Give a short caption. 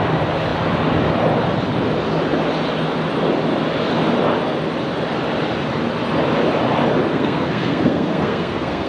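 Airliner engines running nearby.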